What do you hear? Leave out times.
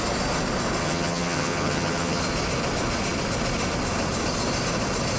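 Steady road and engine noise inside the cabin of a 2006 Opel Astra Coupé Bertone Edition with a 2.0-litre engine, cruising along an open road.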